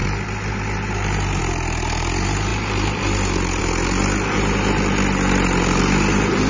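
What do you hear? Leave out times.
Swaraj 843 XM tractor's three-cylinder diesel engine running steadily under load as it pulls a tine cultivator through the soil, its pitch shifting a little.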